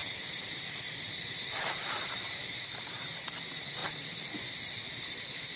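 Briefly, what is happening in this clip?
Steady chorus of insects, an even high-pitched buzzing drone that does not let up, with a few faint short sounds over it.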